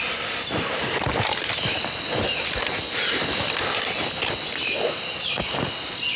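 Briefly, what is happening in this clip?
A steady high-pitched insect-like drone over scattered sharp snaps and crackles, like twigs and leaf litter on a forest floor being knelt and moved on.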